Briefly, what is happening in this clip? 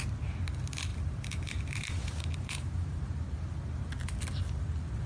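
A small child biting and chewing raw bitter melon.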